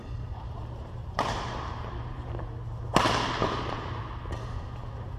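Badminton rackets striking the shuttlecock in a doubles rally: two loud, sharp hits, about one and a half seconds in and again about three seconds in, each echoing in the hall, followed by a few fainter knocks. A steady low hum runs underneath.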